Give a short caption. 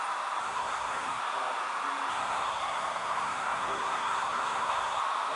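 Steady hiss of model diesel locomotives running on the layout track, growing slightly louder as the train nears.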